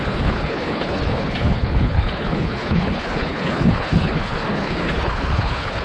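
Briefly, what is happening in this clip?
Wind buffeting the microphone in irregular low gusts over a steady wash of ocean surf.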